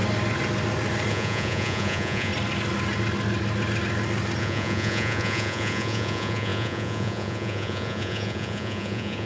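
Union Pacific diesel locomotives working under load as they pull a loaded coal train up a grade: a steady engine drone with wheel and rail noise.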